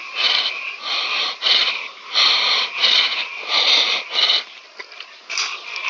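A person breathing hard and fast, a noisy breath roughly every half second to second, the breaths fading out for the last second and a half.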